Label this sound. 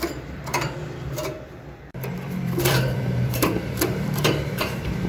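canary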